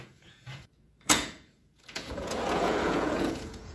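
A door latch clicks, then a sliding patio door rolls open along its track for about a second and a half.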